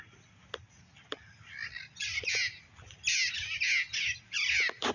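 Crow cawing: a series of short harsh caws at about three a second, in two runs, the first beginning about one and a half seconds in.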